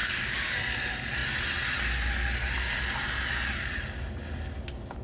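Electric pepper mill running as it grinds black peppercorns: a steady whirring grind that fades out about four seconds in.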